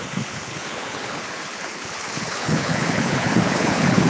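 Small sea waves washing onto a sandy, pebbly shore, with wind buffeting the microphone, the low rumble of the wind growing louder about two and a half seconds in.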